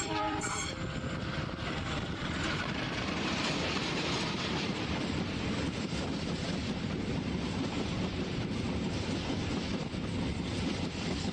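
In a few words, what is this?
train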